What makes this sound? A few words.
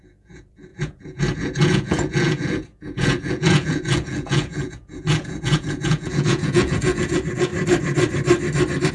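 file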